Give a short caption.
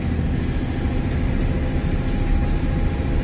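Scania 124/470 truck's straight-six diesel running under steady load, heard from inside the cab as a low drone with tyre and road noise on snow. A few sharp clicks and rattles come through.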